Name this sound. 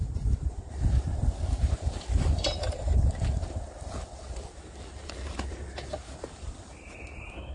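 air compressor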